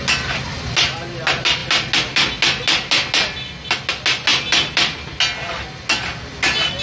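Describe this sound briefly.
Two steel spatulas clattering rhythmically on a large flat iron griddle (tawa) as the cook chops and turns brain masala.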